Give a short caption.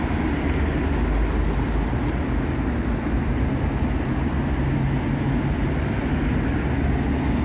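Street traffic and city trams running on street-level tracks.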